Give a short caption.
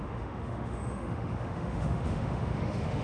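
Steady road-traffic noise: a continuous low engine rumble with road noise from passing vehicles.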